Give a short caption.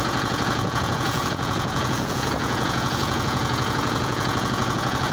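Small fishing boat's engine running steadily while the boat is underway, a constant low-pitched drone with no change in speed.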